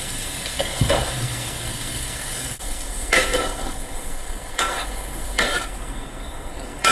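Metal spatula scraping and clanking against a steel wok while stir-fried beef and vegetables are scooped out, over a faint sizzle. About five sharp, ringing clanks come in the second half.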